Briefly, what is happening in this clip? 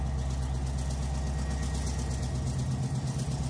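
Diesel engine of a PzH 2000 self-propelled howitzer idling steadily, a deep even hum.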